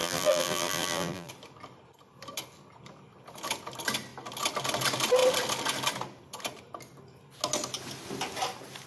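Domestic sewing machine stitching through a fabric waistband in stop-start runs of rapid needle strokes. A longer run ends about a second in, then several shorter runs follow with brief pauses between.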